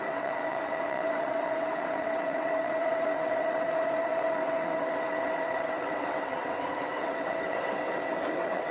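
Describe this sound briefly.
Onboard running sound of a Kintetsu 2430-series electric train at speed: a steady whine of motors and gearing over the rumble of wheels on rail.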